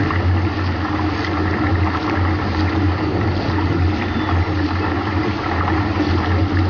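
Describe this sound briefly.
Wake water rushing and splashing against a kayak hull close behind a motorboat, over the steady low drone of the motorboat's engine.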